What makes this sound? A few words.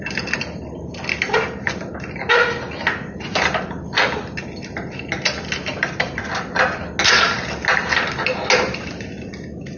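padlock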